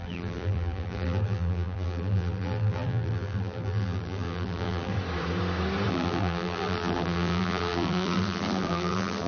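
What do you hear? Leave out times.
Drag-racing car engines revving hard, the pitch climbing and dropping again and again. A rear tire spins in a smoky burnout with tire squeal.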